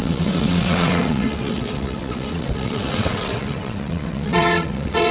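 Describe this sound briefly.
Steady engine and road noise heard from inside a moving bus.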